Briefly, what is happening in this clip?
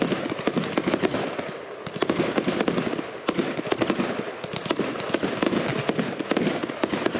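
An 81-shot consumer fireworks cake firing a rapid, continuous barrage of shots and bursts.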